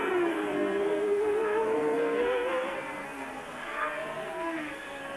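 1982 McLaren Formula One car's Ford-Cosworth DFV V8 at full throttle, its note climbing steadily as it accelerates, with other engine notes dropping in pitch as cars pass by.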